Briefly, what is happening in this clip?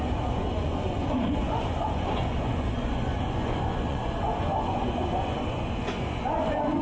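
A steady low rumble, with indistinct voices over it now and then.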